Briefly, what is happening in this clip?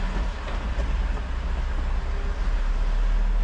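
City bus driving along with its engine running in a steady low drone, with road noise over it, heard from the driver's seat.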